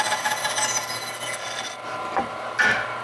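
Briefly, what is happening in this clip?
Bandsaw running and cutting into a mahogany board to clear the waste between dovetail tails: two louder cutting passes.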